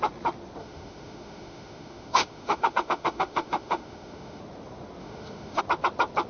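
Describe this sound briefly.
Fox squirrel barking in bouts.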